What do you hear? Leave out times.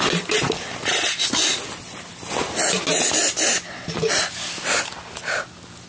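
Close handling noise as plush toys rub and bump against the camera: irregular rustling with scattered small knocks.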